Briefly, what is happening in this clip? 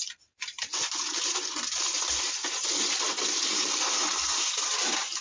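Aluminium foil crinkling as hands roll a soft sweet mixture up inside it.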